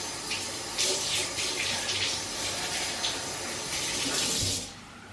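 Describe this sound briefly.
Kitchen tap running into the sink.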